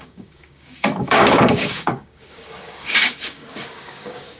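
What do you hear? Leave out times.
Pencil scratching as a line is traced along the underside of a wooden cap rail, among scattered knocks and rubbing of wood and clamps being handled.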